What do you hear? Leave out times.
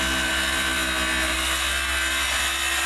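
Cordless DeWalt circular saw running steadily with a high whine as its blade cuts through a wooden deck post just below the carved post cap.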